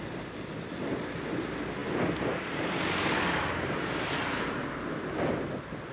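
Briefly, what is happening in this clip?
Wind rushing over the microphone of a moving bicycle, with road traffic alongside.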